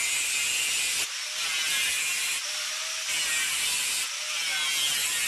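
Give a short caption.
Angle grinder with a cut-off disc slicing through the thin sheet-steel wall of an oil drum, a steady high grinding hiss that drops suddenly in level a few times, trimming the drum flush with the top layer of fire bricks.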